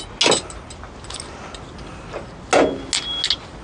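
A few sharp metallic clicks and clinks of hand tools being handled: one about half a second in, then a quick run of three near the end, the last with a brief ring.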